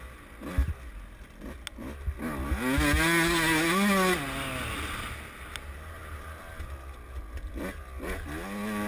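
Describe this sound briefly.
Suzuki RM144 two-stroke motocross bike engine being ridden hard, revving up and down over and over as the rider works the throttle and gears.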